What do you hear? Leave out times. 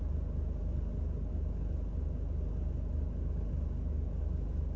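Scania Citywide articulated bus's engine idling while the bus stands, heard inside the passenger cabin as a steady low hum.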